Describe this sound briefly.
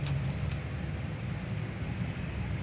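Steady low rumble of outdoor background noise.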